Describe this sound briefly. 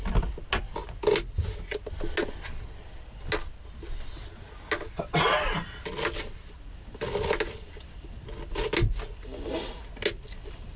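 Kitchen knife chopping an onion on a plastic chopping board: irregular sharp taps of the blade striking the board.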